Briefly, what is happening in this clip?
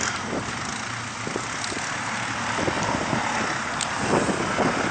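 Quad bike (ATV) engines running in the distance, with a steady drone and an irregular crackle, mixed with wind noise on the microphone.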